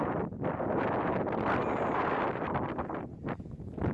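Strong wind blowing through the trees and buffeting the microphone, rising and falling in loudness.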